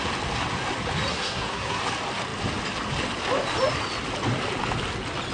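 Jeanneau motor fishing boat running slowly in, its engine blended into a steady wash of water and wind noise, with a few faint high chirps over it.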